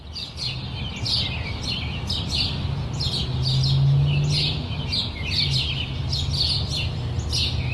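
Small birds chirping and singing in quick repeated short notes, fading in, over a low steady hum of outdoor background noise.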